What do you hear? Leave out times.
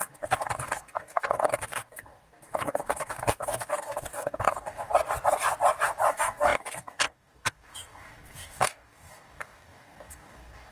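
Wooden rolling pin rolling out flour-dusted egg-noodle dough on a wooden board: a rapid rubbing clatter in several long bouts, with quieter pauses between them.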